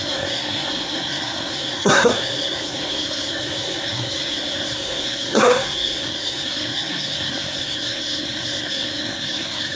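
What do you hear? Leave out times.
A person coughing.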